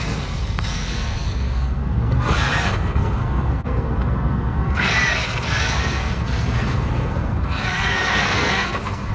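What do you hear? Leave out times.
Traxxas e-Revo RC truck's electric motor whining in about five throttle bursts, its pitch rising and falling in each, over a steady low rumble.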